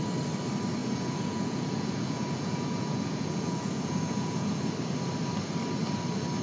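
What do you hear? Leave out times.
Propeller airliner's engines and propellers droning steadily, heard from inside the cabin during the descent to land, with a steady tone riding above the low drone.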